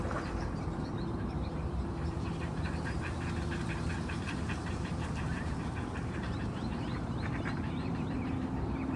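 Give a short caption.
A steady engine hum in the background.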